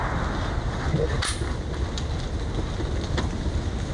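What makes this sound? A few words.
rifle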